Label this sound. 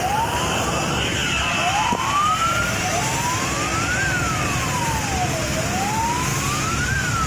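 siren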